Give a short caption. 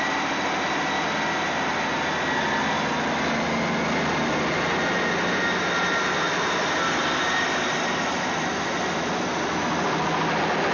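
East Midlands Railway diesel multiple unit moving slowly past at close range: diesel engines running with a steady transmission whine over the rumble.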